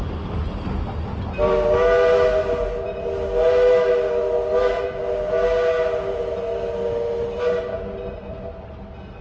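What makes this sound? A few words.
steam whistle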